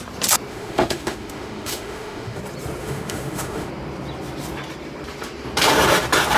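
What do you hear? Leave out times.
Brown kraft paper being handled on a roll: a few light clicks.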